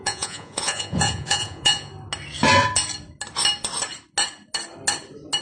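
Rapid metal clinks, about four a second, as a spoon scrapes and taps tomato paste from its tin into an aluminium cooking pot.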